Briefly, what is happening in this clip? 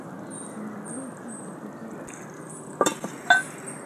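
A metal spoon clinks a couple of times against a cooking pot of stew as it is stirred.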